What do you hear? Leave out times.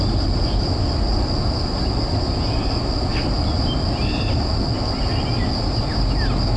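Steady high-pitched insect chorus, with scattered short chirps above it and a low rumble underneath.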